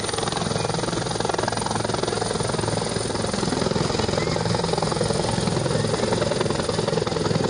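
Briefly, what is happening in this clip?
Helicopter flying close by: the turbine's steady high whine over the constant noise of the engine and rotor.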